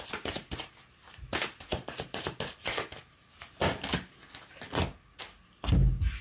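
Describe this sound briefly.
A deck of Lenormand cards being shuffled by hand: a long run of quick, uneven clicks and rustles of card against card, with a couple of duller knocks along the way, as the cards are mixed until some jump out of the deck.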